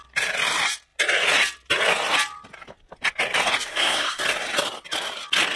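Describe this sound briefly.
Steel shovel digging into and spreading crushed rock: repeated gritty scrapes of the blade through the stones, with stones rattling and clinking against each other.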